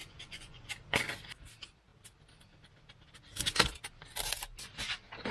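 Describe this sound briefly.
Workbench handling noises: irregular clicks, taps and short scrapes as Depron foam pieces and small tools are handled and set down on a wooden table.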